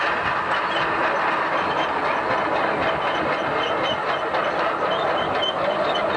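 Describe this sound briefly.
Diesel engines of farm machinery running, heard in a string of short clips that cut from one to the next.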